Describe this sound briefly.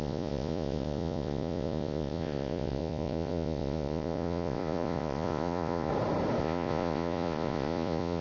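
Ocean surf breaking on a beach, a steady low noise with wind buffeting the microphone.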